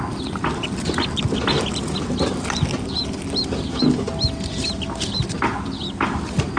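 Ducklings peeping: a run of short, high, arched chirps, several a second, with small clicks and taps as they peck at feed and water dishes.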